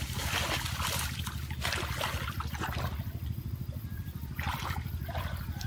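Water sloshing and splashing as people wade chest-deep through a weedy pond, with a sharp splash about two seconds in and another spell of splashing near five seconds.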